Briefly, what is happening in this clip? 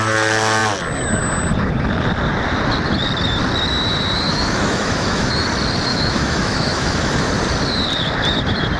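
Electric 2215 outrunner motor and propeller of a Skywalker Eaglewing flying wing, recorded on board.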